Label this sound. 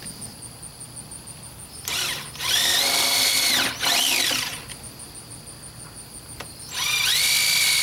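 drill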